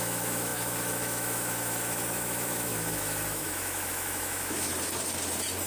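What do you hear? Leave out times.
Caterpillar E70B hydraulic excavator's diesel engine running steadily while the boom and bucket are worked.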